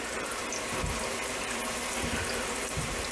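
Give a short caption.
Tap water running into a still's condenser tub, filling the pot around the copper coil worm with cooling water.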